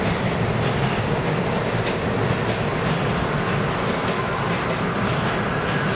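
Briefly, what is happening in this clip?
New York City subway train running past along a station platform, its wheels loud on the rails, with some wheel squeal.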